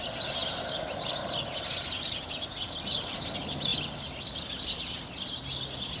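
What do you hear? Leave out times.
Many small birds chirping continuously outdoors.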